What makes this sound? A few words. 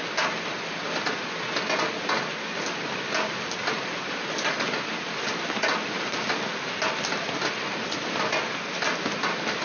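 crackling noise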